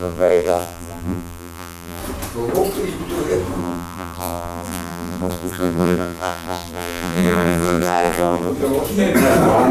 Kleinmünchen, Linz, Österreich - dauphinehof
dauphinehof, dauphinestr. 40. 4030 linz
Linz, Austria, 16 January 2015